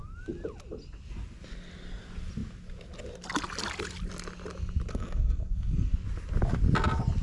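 A small largemouth bass is released over the side of a boat: clothing and handling noise on a body-worn microphone, with a sharp splash-like hit about three and a half seconds in. A louder rumble of handling and wind follows near the end, over a steady low hum.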